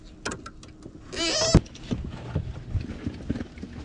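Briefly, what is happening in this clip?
A crappie flopping and slapping on a boat deck while being held down for measuring: a run of irregular knocks and thumps.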